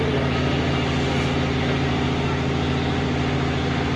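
A steady, unchanging low machine hum.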